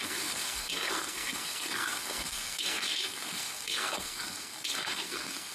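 Diced beetroot, carrot and soaked peas sizzling in hot oil in a metal wok (kadai), stirred with a metal spatula that scrapes and knocks against the pan about once a second.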